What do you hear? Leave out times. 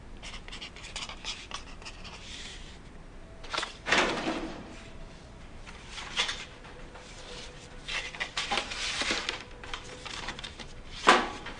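Handling sounds of a wallet and paper files.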